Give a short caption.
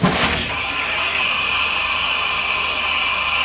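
Steam locomotive hissing steadily.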